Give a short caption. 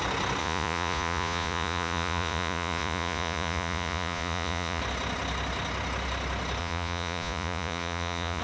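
Mack Quantum truck's diesel engine idling steadily.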